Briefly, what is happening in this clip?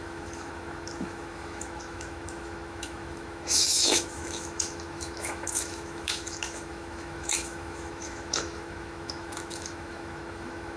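A person eating instant rabokki noodles close to a clip-on microphone.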